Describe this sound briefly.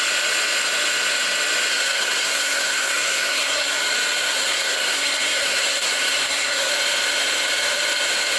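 HBM BF 45 Profi drilling and milling machine running with its spindle turning: a steady mechanical whine made of several fixed tones over a hum.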